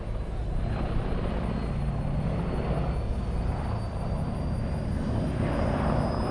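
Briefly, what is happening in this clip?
Boeing B-17 Flying Fortress's four Wright R-1820 Cyclone radial engines droning as the bomber makes a low pass overhead.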